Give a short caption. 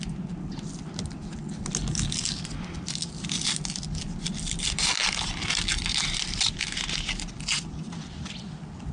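Dry papery onion skin peeled off by hand, crackling and tearing in irregular bursts.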